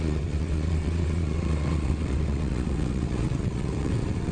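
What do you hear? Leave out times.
Motorcycle engines running at low speed in a group, a steady low drone.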